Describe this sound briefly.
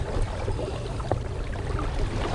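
Kayak paddle strokes, with water splashing and dripping irregularly over a steady low rumble.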